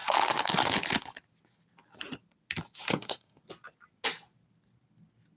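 Plastic cello-pack wrapper of a Donruss basketball card pack crinkling and tearing as it is ripped open, for about the first second. After that come a few short, soft clicks and rustles as the stack of cards is pulled out and handled.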